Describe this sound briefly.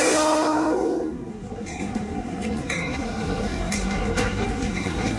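Union Pacific diesel freight locomotive's multi-note air horn sounding at a road crossing.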